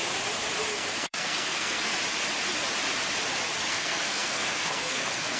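Waterfall on the San Vicente river: the loud, steady hiss of falling water, which cuts out for an instant about a second in.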